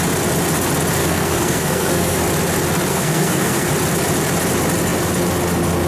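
Combine harvester running steadily while cutting rice: the engine's steady drone under the clatter and rush of the header, reel and cutter bar working close by.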